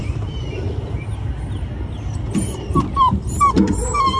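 Anatolian Pyrenees puppy whimpering and yipping: a run of short, high calls, several falling in pitch, starting about halfway in.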